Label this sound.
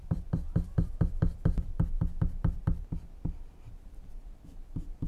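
colored pencil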